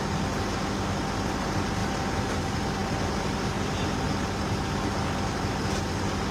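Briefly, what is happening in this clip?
Heavy machinery engine running steadily with a constant low hum.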